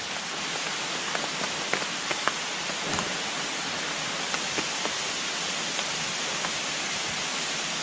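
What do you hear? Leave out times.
Steady hiss of rain falling through the forest.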